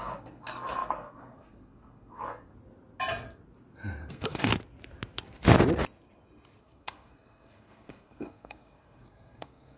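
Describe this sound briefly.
Metal spatula clinking and scraping against a small steel bowl and a ceramic plate as fried rice is packed and plated.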